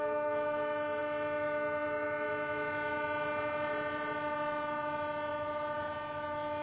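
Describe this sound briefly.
Ship horns blowing in salute to a newly launched ship.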